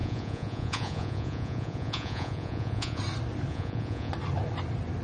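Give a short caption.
Prawns frying in oil in a wok while a metal spatula stirs them, scraping and knocking against the wok several times, over a steady low hum.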